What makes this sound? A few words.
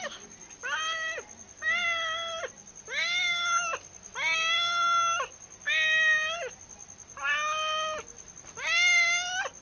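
cat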